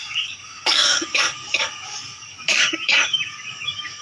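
A person coughing: a fit of about three coughs, then two more a second later.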